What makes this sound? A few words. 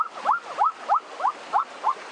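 animal call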